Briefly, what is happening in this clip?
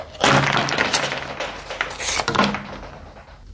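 Scissors snipping filled balloons open and their contents dropping out: a run of short snips and knocks.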